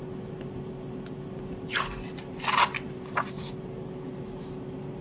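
A sheet of drawing paper being handled and shifted on the table, giving a few short rustles about one and a half to three seconds in, over a faint steady hum.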